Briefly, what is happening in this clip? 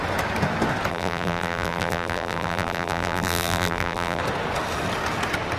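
A model train running along the layout track: a steady rushing hiss with scattered light clicks of the wheels over the rail joints.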